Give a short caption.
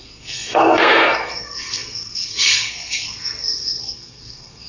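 Blackboard duster rubbing across a chalkboard to wipe it.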